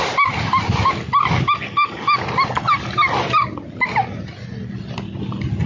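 A run of short, high-pitched animal cries, about three a second, stopping about four seconds in.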